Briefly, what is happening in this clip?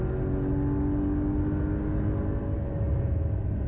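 Porsche Cayman GT4's naturally aspirated flat-six heard from inside the cabin at track speed. The revs climb and drop back again and again through gear changes, over steady tyre and road noise.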